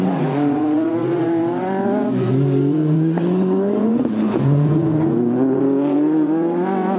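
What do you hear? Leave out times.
Autocross car's engine, an Audi A4 saloon, revving hard. Its pitch climbs and drops back over and over as the driver accelerates, lifts and shifts.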